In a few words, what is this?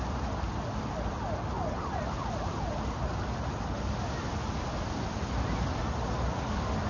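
wind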